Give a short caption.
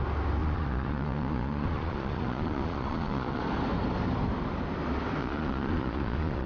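Road traffic.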